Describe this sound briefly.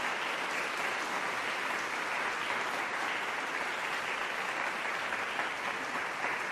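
Audience applauding after a percussion piece.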